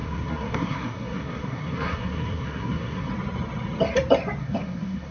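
Stand mixer motor running with a steady hum. A short cough comes about four seconds in.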